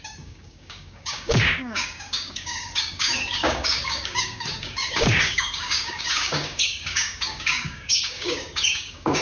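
A belt slapping and sweeping on a tiled floor, with bare feet scuffing and squeaking on the tiles: a run of short sharp hits, the loudest about one and five seconds in.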